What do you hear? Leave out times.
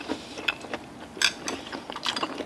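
Eating noodle soup with a metal spoon and chopsticks from a ceramic bowl.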